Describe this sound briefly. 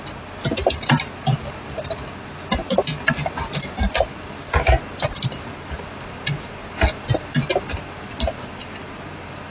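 Typing on a computer keyboard.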